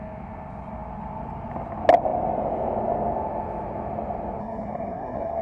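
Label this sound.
skateboard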